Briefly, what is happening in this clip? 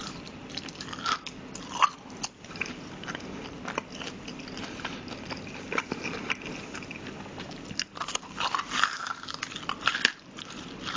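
Chewing and biting into fried shrimp in glutinous-rice batter with sweet-and-sour sauce, close to the microphone: a steady run of small wet crunches and mouth clicks.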